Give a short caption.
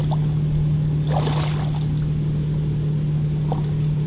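A steady low motor hum.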